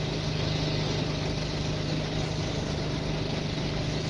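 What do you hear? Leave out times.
The two engines of a motor banca, a 22 hp Esike E-383 main engine and a 12 hp Super Kama with reduction drive, running together under way. It is a loud, steady engine note with a strong low tone that holds unchanged, over the rush of water along the hull.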